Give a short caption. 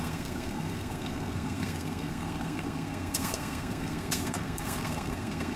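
Chicken curry sizzling in an iron kadai, a steady noisy hiss with a low hum under it. A metal spatula scrapes and clinks against the pan.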